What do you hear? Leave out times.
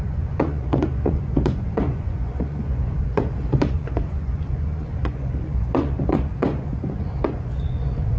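Irregular light clicks and taps of a hard plastic squeegee working wet protection film over a car headlight lens, as water is pushed out from under the film. Underneath runs a steady low hum.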